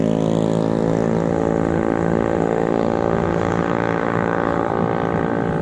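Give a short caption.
A motor vehicle's engine running steadily close by.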